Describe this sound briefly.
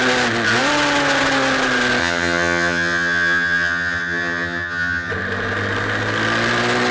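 Pit bike's small single-cylinder four-stroke engine heard on board at racing speed, its revs swinging up and down through the corners. Its pitch dips sharply and recovers several times.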